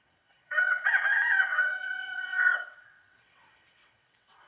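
Rooster crowing once: a loud crow of about two seconds that ends on a long held note. A fainter chicken call follows near the end.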